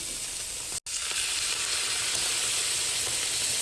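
Chicken livers sizzling steadily in hot bacon fat in a frying pan. The sound cuts out for an instant about half a second in.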